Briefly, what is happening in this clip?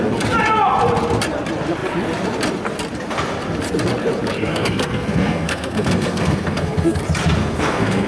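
Foosball being played: the ball and the rods' men knocking and clattering in quick irregular clicks.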